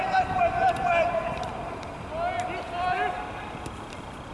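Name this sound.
referee whistle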